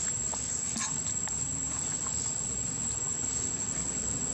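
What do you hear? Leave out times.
Outdoor ambience: a steady high-pitched insect drone over a low rumble.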